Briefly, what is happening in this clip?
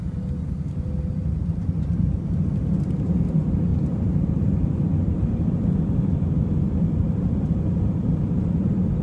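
Airbus A319 jet engines and runway rumble heard inside the cabin over the wing, as the airliner rolls along the runway.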